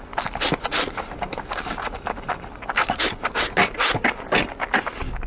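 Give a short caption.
A person slurping a mouthful of instant noodles, with continuous wet sucking and many quick smacking and chewing clicks.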